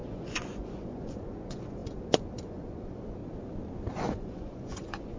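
Scattered crunches and scrapes of snow being scooped and pressed into a small cooking pot by hand, with a sharp click about halfway through and a longer scrape a couple of seconds later.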